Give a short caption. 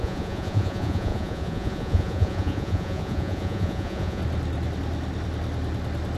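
1930 Ford Model A's four-cylinder flathead engine running steadily as the car drives along, with a strong low hum and an even level throughout.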